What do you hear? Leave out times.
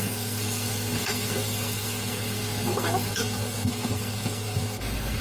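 Ground beef sizzling in oil in a stainless steel frying pan while a wooden spoon stirs it, with about four sharp knocks of the spoon against the pan.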